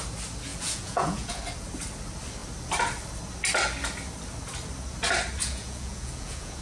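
A table knife scraping and knocking inside a food processor bowl to clear out ground chicken-and-greens filling: about seven short, separate clinks and scrapes.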